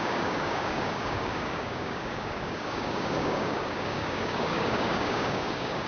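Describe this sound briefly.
Ocean surf breaking and washing up the beach.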